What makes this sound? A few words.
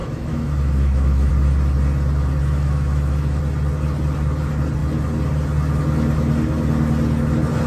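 car engine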